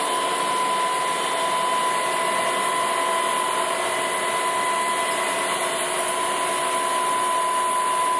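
Zipper-making machine running: a steady mechanical hum and rush with a constant high-pitched whine.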